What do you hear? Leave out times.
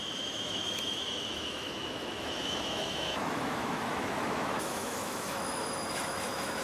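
Heavy city street traffic: a dense, loud rush of passing vehicles.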